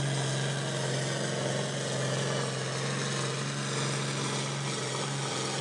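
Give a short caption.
International 1066 farm tractor's turbocharged six-cylinder diesel running flat out at steady high revs under full load while pulling a sled, with a thin high whine above the engine note.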